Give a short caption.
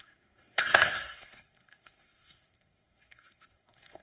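Hard plastic pumpkin-shaped container being opened and pulled apart by hand, and thick slime peeled out of it into a glass bowl: plastic clicks and knocks with sticky tearing and crackling.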